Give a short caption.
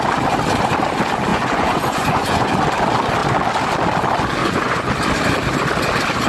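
Passenger train running at speed: a steady, loud noise of wheels on the rails and rushing air, heard from an open carriage doorway.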